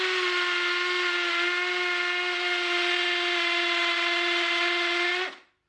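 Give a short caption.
DeWalt 18V cordless hammer drill drilling into hard concrete with a masonry bit in hammer mode.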